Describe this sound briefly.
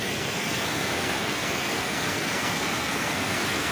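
Muddy floodwater rushing in a steady, even roar.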